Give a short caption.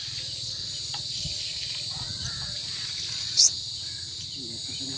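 A steady high-pitched chorus of crickets.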